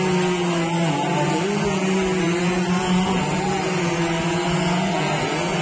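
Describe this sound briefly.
Two-stroke Yamaha F1ZR racing motorcycles running hard, several engines at once, their pitch rising and falling as they accelerate and change gear.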